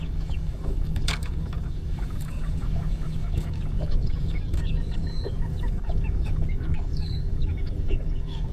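Many birds calling at once: a chatter of short, falling chirps and squawks over a steady low rumble, with a faint steady hum joining about halfway through.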